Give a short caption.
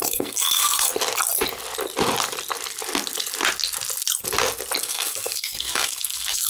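Close-up crunching and chewing of a mouthful of frozen jelly candies and watermelon, many sharp crunches in quick succession.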